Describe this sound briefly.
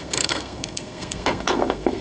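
Ratchet wrench clicking in short bursts, with metal tool clinks, as the front wing's retaining bolts on the door-jamb side are undone.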